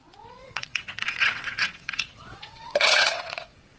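Ice cubes rattling and clattering out of a plastic cup into a bowl of ice water, loudest in a sudden burst about three seconds in. A few short rising cries are heard in between.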